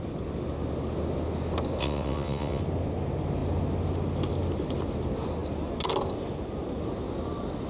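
Low steady engine drone under outdoor background noise, fading away after about five seconds. A single sharp knock about six seconds in is the loudest sound.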